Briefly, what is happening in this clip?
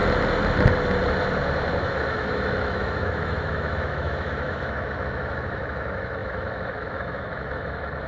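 ATV engine running steadily under throttle while riding along a gravel trail.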